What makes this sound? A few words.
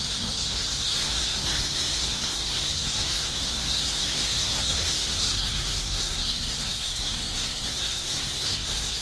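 hiss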